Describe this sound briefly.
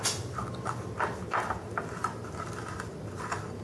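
A black-coated whisk stirring a thick cornstarch, flour and water paste in a ceramic bowl.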